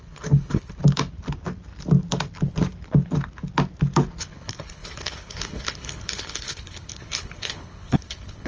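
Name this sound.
masking tape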